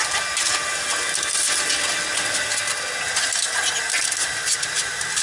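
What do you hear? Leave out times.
A sheet of paper being handled, with irregular crinkling rustles and clicks, over a faint steady high whine.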